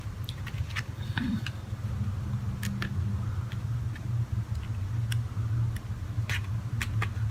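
Pages of a sticker pad being lifted and flipped: faint, irregular crisp paper clicks and rustles, over a low steady hum.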